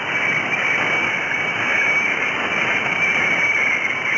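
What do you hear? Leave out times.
Shortwave radiofax (weather fax) signal from HSW64 Bangkok on 7395 kHz, heard through a receiver in sideband mode: one steady, slightly wavering high tone over a thick hiss of radio noise, with a few faint crackles of static.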